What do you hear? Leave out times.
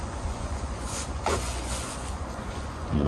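A molded plastic ATV fender being handled and wiped with a cloth.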